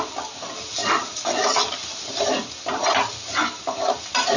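Spatula stirring and scraping chopped onions as they fry in an aluminium kadhai, in uneven strokes about once or twice a second over a light sizzle.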